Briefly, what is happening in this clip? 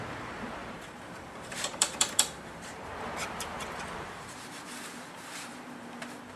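Pipe clamps being set and tightened on a glued-up crack in a wooden desk case.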